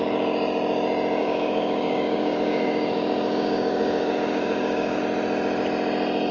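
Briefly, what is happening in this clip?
Remote-control Caterpillar D9 model bulldozer running with a steady, engine-like drone while it works in mud.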